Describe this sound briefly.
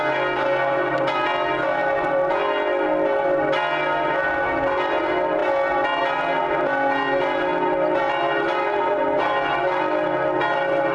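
Three Cornille-Havard bronze church bells (cast 1905 and 1954) swinging together in full peal, their strikes overlapping in a steady, continuous ringing.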